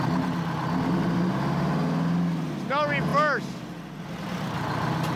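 Walter RDUL truck's eight-cylinder diesel engine running on seven cylinders, one dead because the fuel lines were left off its injector; the engine note rises a little over the first couple of seconds, then settles. A brief voice cuts in about three seconds in.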